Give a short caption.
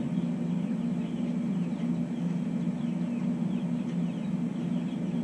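Holstein calves mooing.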